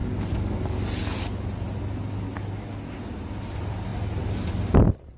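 Steady indoor hum with light handling rustle, then a door thuds shut about four and a half seconds in and the hum drops away, leaving a much quieter background.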